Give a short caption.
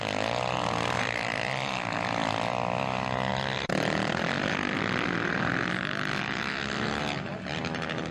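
Motocross dirt-bike engines revving hard, their pitch climbing and dropping as the riders open and close the throttle through the turns.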